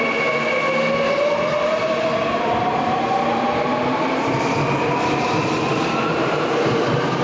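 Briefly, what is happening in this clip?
Seoul Metro Line 3 subway train departing an underground platform.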